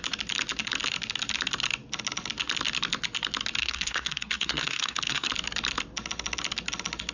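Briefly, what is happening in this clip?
Fast, continuous typing on a DriftMechanics Austin mechanical keyboard fitted with lubed Kailh Box Jade clicky switches in an aluminium plate, under GMK keycaps: a dense run of sharp, crisp clicks, broken by a few brief pauses.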